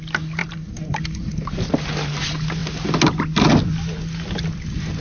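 Rain tapping on a kayak and gear in scattered small clicks, over a steady low hum. Two louder knocks come about three to four seconds in.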